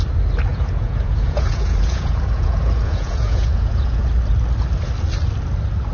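Wind rumbling steadily on the microphone, with several short splashes of water as the men wade through the lake.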